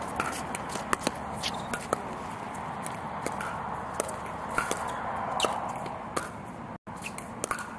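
Pickleball rally: paddles striking the hard plastic ball in a quick exchange, a sharp pop every half-second to second. The sound drops out for an instant near the end.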